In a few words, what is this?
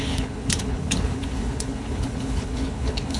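Lego bricks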